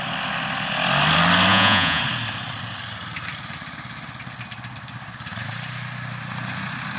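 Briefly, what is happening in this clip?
Kolb Firestar ultralight's Yamaha Phazer snowmobile engine and propeller running as the aircraft taxis on grass.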